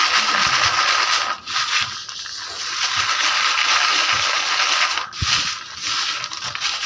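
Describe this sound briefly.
Roasted peanuts and salt being shaken in a plastic colander: a continuous dry rattling hiss of grains.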